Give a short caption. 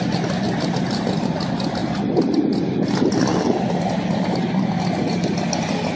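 Ford Ranchero's engine running at a steady rumble.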